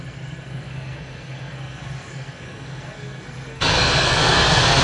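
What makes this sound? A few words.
jet engine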